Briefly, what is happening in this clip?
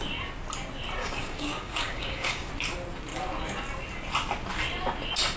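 A person chewing boiled chicken, with wet mouth clicks and lip smacks at irregular intervals.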